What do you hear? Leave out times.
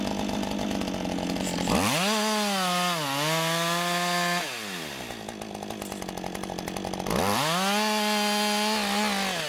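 Husqvarna 562 XP two-stroke chainsaw with an 18-inch bar cutting branches off a felled tree: the engine revs up and drops back again and again as each limb is cut. It settles into a few steadier, lower spells between cuts.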